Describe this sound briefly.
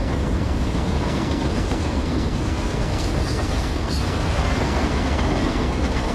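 Freight cars of a CSX manifest train rolling past: a steady, loud rumble with the wheels clacking over the rail joints.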